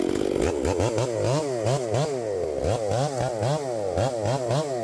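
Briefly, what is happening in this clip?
Ported Stihl chainsaw running at high revs.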